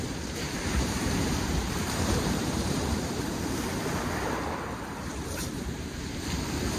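Sea surf washing onto a shingle beach, a steady noisy wash that eases slightly and swells again, with wind rumbling on the microphone.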